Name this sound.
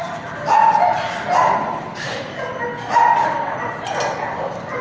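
dog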